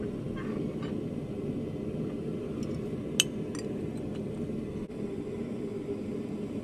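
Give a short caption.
Propane forge burner running steadily throughout, with a few faint metal clinks.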